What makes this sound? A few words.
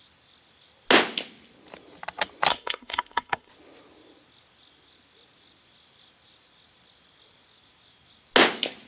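rifle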